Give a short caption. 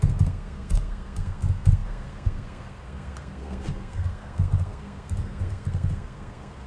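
Computer keyboard being typed on: short, irregular bursts of keystrokes with brief pauses between them.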